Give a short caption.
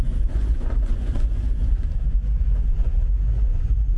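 Motor vehicle on the move.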